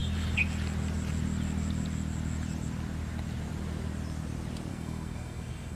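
Steady low engine hum of a motor running, easing off slightly toward the end.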